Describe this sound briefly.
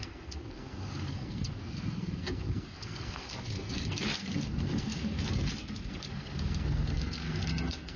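Road vehicle's engine and road noise heard from inside the cabin while driving, with scattered rattles and knocks.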